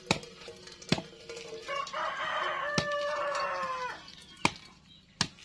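A rooster crowing once, a long call of about two seconds that dips a little at the end. Several sharp knocks sound before, during and after it.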